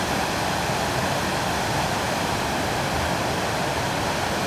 仁愛鄉南豐村, Nantou County - Waterfalls facing far away
Waterfalls facing far away
Zoom H2n MS+XY +Sptial Audio